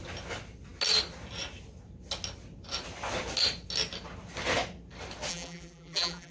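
Scattered light clinks and knocks of glass soda bottles and a plastic cup being handled on a table, the loudest about a second in.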